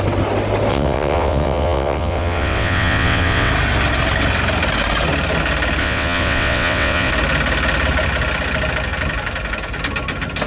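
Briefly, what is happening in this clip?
Diesel engines of a JCB 3DX backhoe loader and farm tractors running and working. The engine sound changes abruptly several times.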